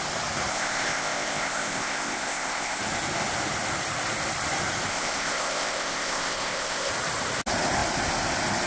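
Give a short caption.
Rushing water of a waterfall, an even hiss that grows steadily louder as it is approached.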